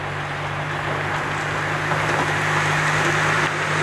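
PKP EP09 electric locomotive hauling a passenger train as it approaches: a steady low hum under a broad rushing noise that grows slightly louder.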